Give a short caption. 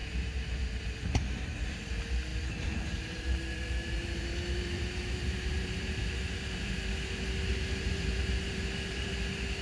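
Suzuki GSX-R750 inline-four sportbike engine running at road speed under heavy wind rumble on the microphone.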